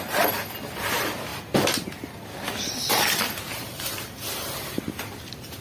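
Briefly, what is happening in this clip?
Rustling of a black fabric carrying bag, with light knocks and clicks, as a new tripod is pulled out and handled.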